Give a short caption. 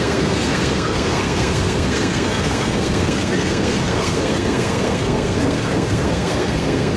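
Freight train's tank cars and covered hoppers rolling past close by: steady noise of steel wheels on the rails.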